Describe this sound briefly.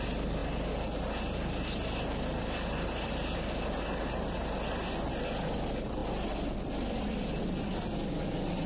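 Airbus H145 emergency medical helicopter taking off: loud, steady turbine and rotor noise as it lifts off the pad and climbs away overhead.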